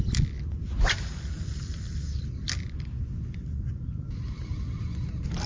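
A cast with a spinning rod and reel: a swish of the rod near the start, then several sharp clicks and taps over the next few seconds, and later the reel turning as the lure is reeled back fast.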